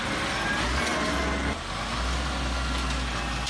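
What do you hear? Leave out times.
A Peterbilt garbage truck with an Amrep automated side loader runs steadily.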